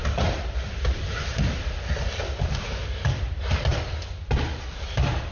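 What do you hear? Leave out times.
MMA sparring on foam floor mats: scattered thuds and slaps of bare feet, gloved strikes and bodies hitting the mat.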